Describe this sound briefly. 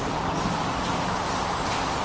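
Horse cantering on soft arena footing some way off: faint, muffled hoofbeats over a steady background hiss, with a few short high chirps here and there.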